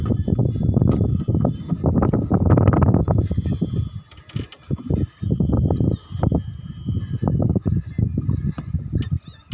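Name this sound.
wind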